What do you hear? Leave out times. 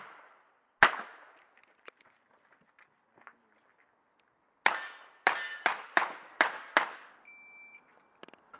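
Handgun shots fired in strings during a practical shooting stage.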